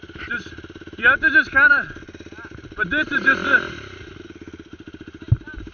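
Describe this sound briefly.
Four-stroke dirt bike engine accelerating.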